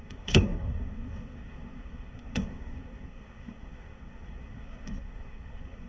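Diamond-painting drill pen picking resin drills from a plastic tray and pressing them onto the canvas: a few scattered light clicks, the sharpest about half a second in.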